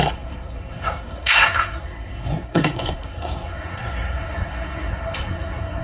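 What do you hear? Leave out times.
Small loose steel hardware (nuts, bolts and washers) clinking and rattling as it is handled, with a few sharp metallic clinks and knocks.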